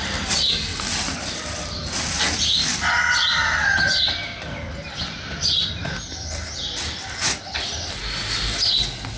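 Small birds chirping: short high chirps every second or two, with a longer call about three seconds in.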